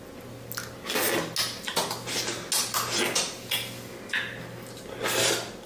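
A man biting into and chewing a double cheeseburger, making a string of irregular short smacks and clicks.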